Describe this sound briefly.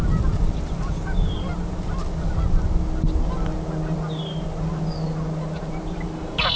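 A low rumble with a few faint high bird chirps.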